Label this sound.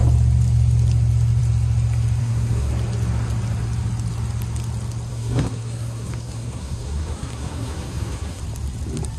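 truck engine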